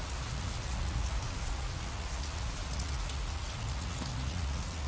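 Steady rain falling: an even hiss with a low rumble beneath and scattered ticks of single drops.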